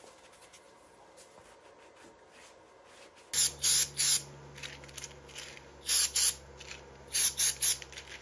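An aerosol spray paint can hissing in about eight short bursts, in three quick groups, starting about three and a half seconds in. A steady low hum runs underneath the hisses. Before that there is only faint, quiet sound.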